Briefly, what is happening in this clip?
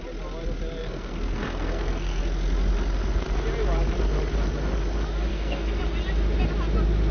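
Steady low rumble of a moving pickup truck, heard from its open bed with wind and road noise heavy on the microphone.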